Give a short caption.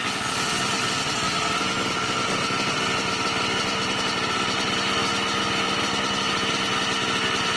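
Dirt bike engine running at a steady pitch, over a constant hiss.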